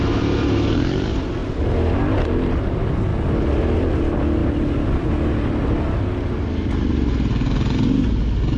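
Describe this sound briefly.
Motorcycle engine running under way, its pitch rising and falling with the throttle.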